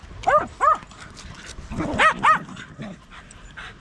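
A dog barking: two quick pairs of short barks, the first pair about half a second in and the second about two seconds in.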